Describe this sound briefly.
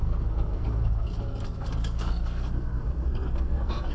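Four-wheel-drive vehicle crawling along a rough forest dirt track: the engine runs low and steady, with scattered knocks and rattles as the wheels go over bumps.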